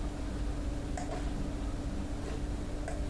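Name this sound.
computer keyboard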